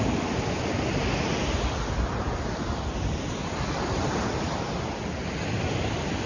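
Ocean waves washing on a beach in a steady, swelling hiss, with wind on the microphone.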